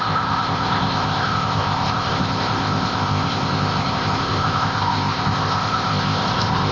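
Engine of the crane lifting the camel, running steadily with no change in speed, with a thin steady whine above it.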